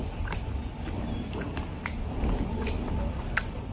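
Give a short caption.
Fingers mixing rice with egg curry on a plate, wet squishing with scattered sharp clicks.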